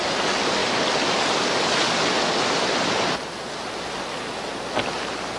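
Rushing white water of river rapids, a steady wash that drops to a quieter flow about three seconds in, with a couple of faint knocks near the end.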